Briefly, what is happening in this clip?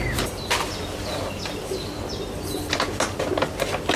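Gloved hands working potting soil and strawberry root balls into plastic pots.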